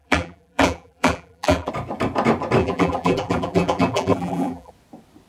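Metal spokeshave shaving the rounded end of a hardwood board. A few separate strokes come about half a second apart, then a quick run of short scraping strokes stops about four and a half seconds in.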